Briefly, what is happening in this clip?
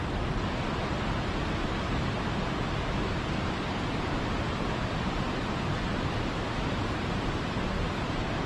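Waterfall pouring steadily into a rocky pool, a dense even rush of water.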